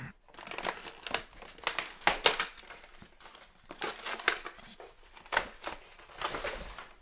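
Cardboard toy box being opened by hand, its flaps and inner packaging handled: irregular crinkling and crackling with sharp bursts throughout.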